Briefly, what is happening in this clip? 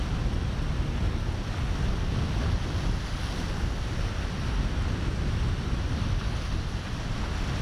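Rough surf breaking and rolling, a steady rushing hiss that swells and eases, with wind buffeting the microphone as a constant low rumble.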